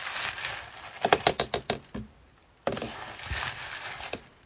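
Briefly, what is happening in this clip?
Thin plastic bag liner inside a litter-disposal pail crinkling and rustling as a hand pushes it down into the bin, in three spells.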